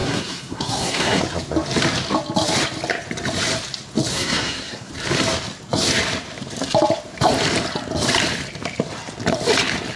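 Hands tossing and squeezing sliced fresh bamboo shoots in a metal basin: a wet, crunching rustle in repeated strokes as the salt is worked in for pickling.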